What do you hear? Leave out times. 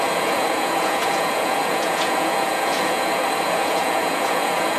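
Propane torch burner running in a small firebrick forge, a steady hiss.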